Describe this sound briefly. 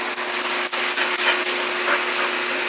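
A dog's claws clicking and tapping on a tiled floor as she gets up and moves about.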